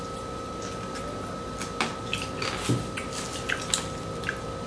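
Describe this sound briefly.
Eating sounds from a seafood boil of crab, shrimp, potatoes and corn: scattered sharp clicks and cracks of shells and utensils, with wet squishing and dripping. A faint steady tone hums underneath.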